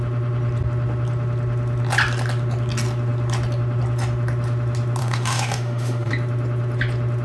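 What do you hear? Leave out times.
Close-up eating sounds of raw cabbage being chewed, with irregular crunches, wet clicks and mouth smacks.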